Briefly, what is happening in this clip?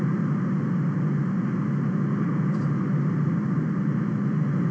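Steady, unchanging low machine hum and rush of rooftop ventilation equipment beside the nest box.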